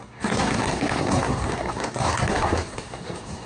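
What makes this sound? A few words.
packing paper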